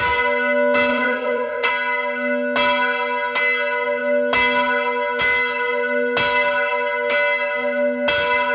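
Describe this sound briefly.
Church tower bell swung by a hand-pulled rope, its clapper striking over and over in a steady rhythm, each stroke ringing on into the next.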